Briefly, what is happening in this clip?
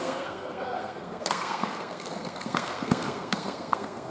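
Roller hockey play: sharp clacks and thuds of sticks, ball or puck and boards, scattered irregularly throughout, over a steady background of rink noise, with voices calling out now and then.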